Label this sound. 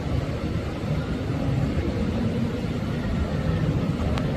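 ambient noise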